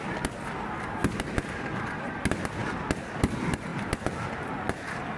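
Firecrackers going off in an irregular string of sharp cracks, about two a second, over the steady din of a large crowd, as a saint's statue is carried out of the church.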